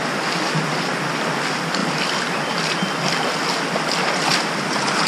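Shallow creek water rushing steadily over rocks at a crossing, with light splashes of wading steps in the second half.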